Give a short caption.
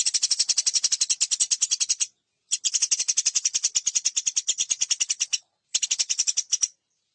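Eurasian tree sparrow chattering.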